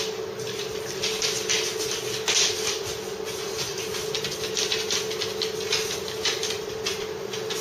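A dog's claws clicking and tapping irregularly on a hard kitchen floor as it moves about and rears up against the counter. A steady low appliance hum runs underneath.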